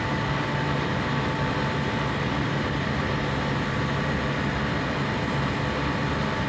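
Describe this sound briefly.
A compressor running continuously: a steady hum and a few constant higher tones over an even hiss, with no change in level or pitch.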